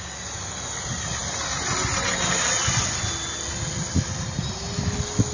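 RC model airplane flying past, its motor and propeller a hissing drone that swells to its loudest about two seconds in as it passes closest, then fades.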